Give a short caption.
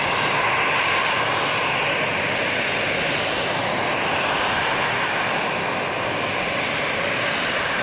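Jet engines of an Airbus A320-214, twin CFM56-5B turbofans, running with a steady whine while the airliner holds lined up on the runway before its takeoff roll.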